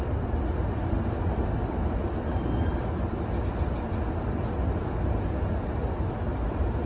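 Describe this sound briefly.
Electric commuter train heard from inside, behind the driver's cab, rolling slowly along a station platform to its stop: a steady low rumble of wheels and running gear with a few faint clicks.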